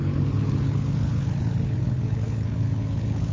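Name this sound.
vehicle engine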